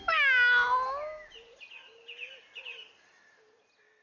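A domestic cat meows once, about a third of a second in: one long call that falls in pitch and fades out. Faint short chirps follow until about three seconds in.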